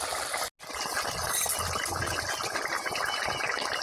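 Thick egg and spinach curry simmering in a metal kadai: a soft, steady bubbling with fine popping. A brief sharp click about one and a half seconds in, and the sound drops out for an instant just before it.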